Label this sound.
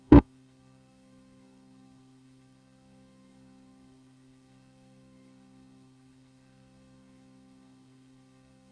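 noise burst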